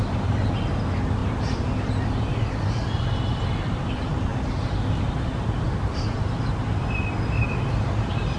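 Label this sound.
bird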